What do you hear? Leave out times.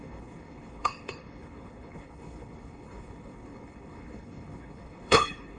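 Stainless steel mesh sieve knocking against the rim of a ceramic bowl while flour is sifted, ringing clinks.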